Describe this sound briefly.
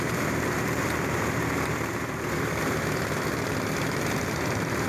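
A machine engine running steadily and loudly.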